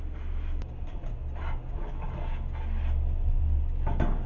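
Slotted spatula scraping and shifting a bun in a frying pan in a few short strokes, with a click a little under a second in, over a steady low rumble.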